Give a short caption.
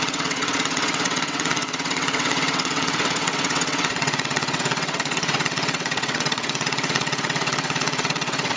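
Honda-powered DeWalt engine-driven air compressor running, the small engine and pump going with a steady fast pulsing.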